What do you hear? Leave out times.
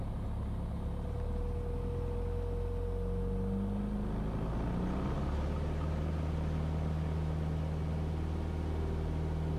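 Cessna 172S's four-cylinder Lycoming IO-360 engine and propeller heard from the cabin, powering up for the takeoff roll.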